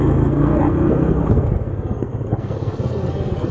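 A TVS single-cylinder motorcycle engine running as the bike rides slowly along a path. It is steady at first and eases off to a lower, quieter run a little before halfway.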